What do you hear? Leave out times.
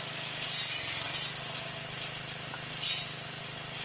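Petrol-engine-driven circular firewood saw with a carbide-tipped blade cutting acacia logs.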